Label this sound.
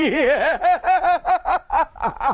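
laughter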